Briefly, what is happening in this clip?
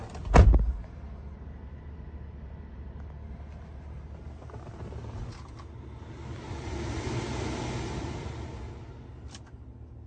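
Low steady rumble with wind noise on the microphone around a Chevrolet Silverado 1500 pickup.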